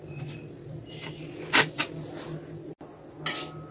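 A metal knife and spatula clicking and scraping lightly against a serving plate while cutting and lifting pieces of set barfi: a few short clicks, the loudest a little under two seconds in. A low steady hum runs underneath.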